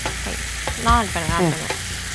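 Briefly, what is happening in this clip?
Masala paste of chilli powder, fennel and garam masala frying in oil in a pan, a steady sizzle with scattered light knocks.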